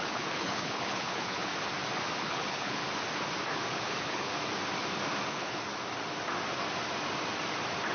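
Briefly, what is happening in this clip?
Steady rushing noise of a motor-driven mixing kettle and surrounding factory machinery.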